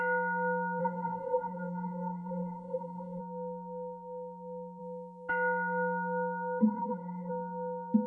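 A bell-like metal instrument struck twice, about five seconds apart, each stroke ringing on and slowly fading over a low hum. A soft low thump comes near the end.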